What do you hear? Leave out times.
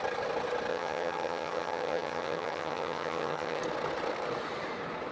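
Metal lathe running under cut, its tool turning down the outside of a spinning steel drill-pipe section: a steady machine hum with a whine on top.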